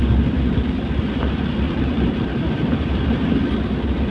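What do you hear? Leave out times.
Steady low rumble of a moving vehicle on a wet road, heard from inside the cabin: engine and tyre noise.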